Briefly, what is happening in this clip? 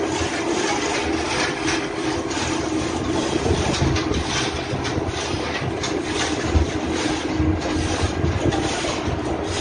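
Steady, loud drone of running machinery in a ship's engine room, with scattered short metallic knocks throughout.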